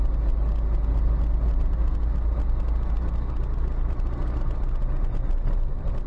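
Car driving along a road, heard from inside through a dashcam: a loud, steady low rumble of engine and road noise.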